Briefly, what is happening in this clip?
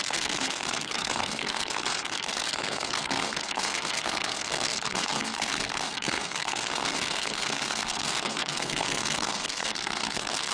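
Ground-launched fireworks barrage going off without a break: a dense, rapid run of pops and crackles from many small shells fired in quick succession.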